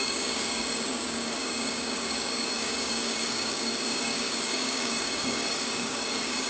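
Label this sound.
welding arc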